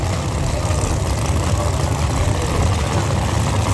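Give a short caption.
Drag race car engines.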